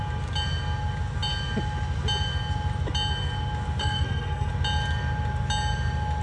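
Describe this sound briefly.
CN freight train led by a GE C40-8M and an EMD SD40-2W diesel locomotive approaching, its horn held in one long steady blast.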